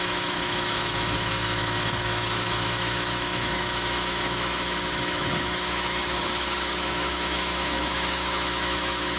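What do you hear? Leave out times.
Pressure washer running steadily while spraying rubber mats: a constant motor and pump hum with a high whine over the hiss of the water jet.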